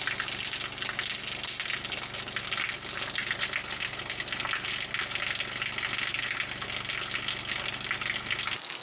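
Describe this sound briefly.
Water trickling and splashing in a steady crackling patter.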